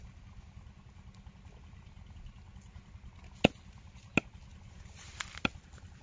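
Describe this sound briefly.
Small axe chopping raw chicken through bone on a wooden chopping block: a handful of sharp, separate chops at uneven intervals.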